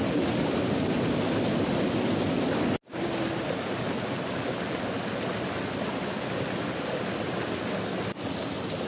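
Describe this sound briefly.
Rushing water of a small forest waterfall and stream, a steady noisy wash.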